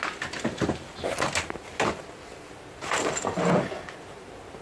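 Kittens' paws pattering and scuffing on a concrete floor as they run, in short irregular bursts, busiest about two and a half to three and a half seconds in.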